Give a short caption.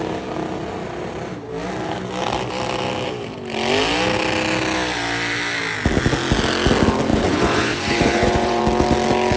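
Lifted truck's engine revving hard through a tyre-smoking burnout, its pitch climbing and dropping.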